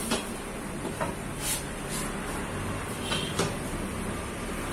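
A few faint, scattered knocks and clicks of kitchen items being handled, over a steady low background hum.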